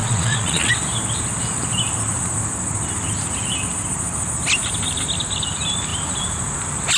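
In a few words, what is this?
myna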